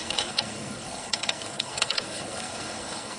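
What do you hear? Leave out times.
Small camping gear being handled: a scatter of sharp clicks and knocks.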